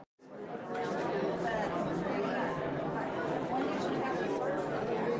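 Indistinct chatter of many people talking at once in a large room, broken by a sudden cut to silence for a moment under half a second in.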